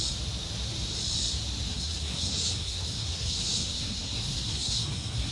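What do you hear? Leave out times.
Insects calling.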